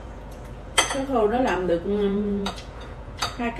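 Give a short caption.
Metal fork and spoon clinking against a ceramic bowl while eating.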